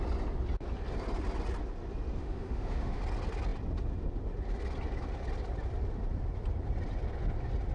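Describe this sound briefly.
Train led by ALCO RS11 and RS32 diesel locomotives running by.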